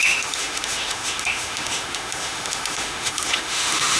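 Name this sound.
bird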